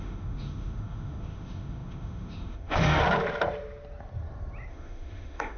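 Sabre M20S foam-dart sniper blaster with a 26 kg spring firing once, a sharp spring-piston shot about two and a half seconds in, followed half a second later by a lighter click.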